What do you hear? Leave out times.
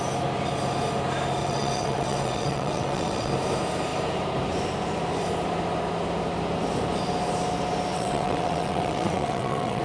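An AN8800-series diesel railcar heard from inside the cabin while under way: a steady low engine drone and the noise of the wheels on the rails, with thin high tones coming and going over them.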